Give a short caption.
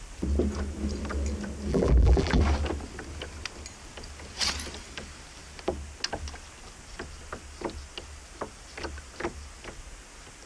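Small waves lapping and slapping irregularly against the plastic hull of an Old Town Predator PDL kayak drifting on a choppy lake.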